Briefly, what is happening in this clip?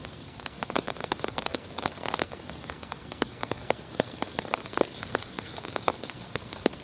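Steady rain falling, with many irregular drops ticking sharply close by.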